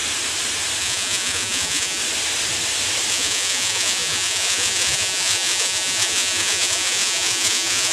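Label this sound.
hiss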